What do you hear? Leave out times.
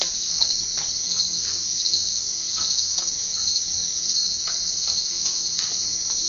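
Night chorus of crickets, a steady pulsing high trill, over a low steady hum, with scattered faint clicks.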